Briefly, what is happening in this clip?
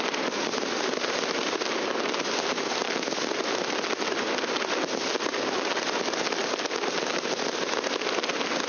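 Fireworks crackling in a dense, continuous stream of rapid small pops, steady in loudness, with no single big bang standing out.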